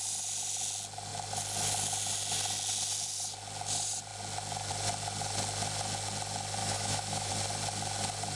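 Electric belt grinder running steadily while a steel knife blade is pressed to the sanding belt in three short passes during the first half, each a loud hissing grind. The grinder keeps running with a steady hum once the blade is off the belt.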